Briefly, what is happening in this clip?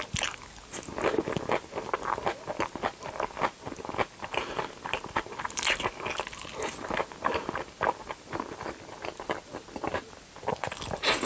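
Close-miked eating sounds.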